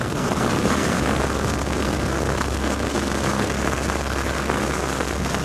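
De Havilland Tiger Moth biplane in flight, heard from its open cockpit: its four-cylinder inverted engine running steadily under a loud, even rush of slipstream wind over the microphone.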